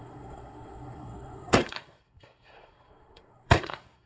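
Two rifle shots from a Smith & Wesson M&P15 firing green-tip 5.56 rounds, about two seconds apart, each followed by a few short echoing cracks.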